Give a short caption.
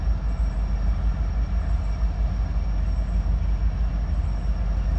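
Diesel locomotives of a freight train led by a Norfolk Southern Lehigh Valley heritage unit running at low speed, a steady low drone as the train creeps forward.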